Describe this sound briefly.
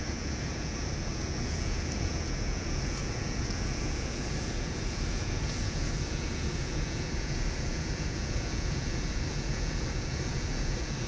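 Steady road and engine noise inside a moving car's cabin on a snow-covered road: a constant low rumble with hiss above it.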